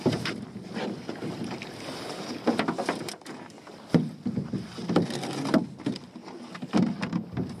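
Wet pot rope hauled hand over hand over the gunwale of an aluminium dinghy to lift a lobster pot: a series of irregular pulls with scattered knocks as the line drops and coils on the metal floor.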